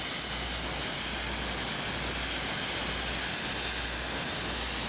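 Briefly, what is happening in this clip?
Wood-burning steam locomotive hissing steam.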